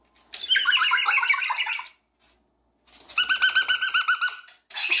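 Cockatoo calling in three bouts of rapid, stuttering chatter, each about a second and a half long, with short pauses between.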